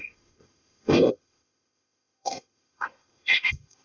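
A man clearing his throat close to a computer microphone about a second in, followed by several brief, scattered sounds.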